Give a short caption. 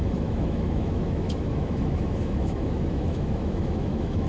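Steady low rumble of a car, heard inside the cabin, with scattered faint clicks from a plastic fork and eating.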